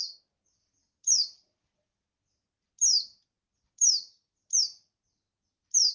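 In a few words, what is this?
white-eye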